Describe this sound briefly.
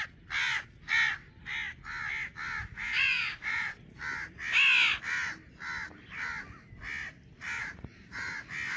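House crows cawing in a rapid, overlapping series: a fledgling calling from the ground among the steady caws of the adult crows, with a few louder caws standing out.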